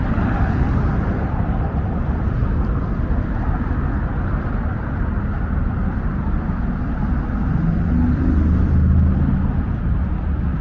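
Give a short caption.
Road traffic on a wide multi-lane road: a steady hum of cars going past.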